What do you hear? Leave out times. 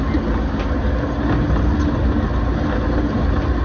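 Motorcycle engine running steadily while riding along a road, heard from on the bike: a steady low engine note over road noise.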